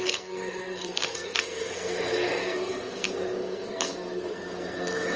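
Oreck XL commercial upright vacuum running over dirty carpet, its motor humming steadily and swelling with each push and pull of the head. Several sharp crunchy clicks cut through as it sucks up grit and debris from the carpet.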